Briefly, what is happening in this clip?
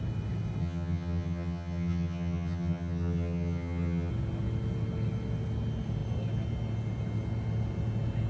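Airliner cabin noise during the climb after takeoff: the jet engines and rushing air make a steady drone with a strong low hum.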